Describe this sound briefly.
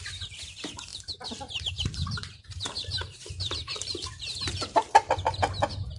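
Young chickens clucking and peeping while they peck feed off cardboard: many quick taps and clicks, over a steady low rumble.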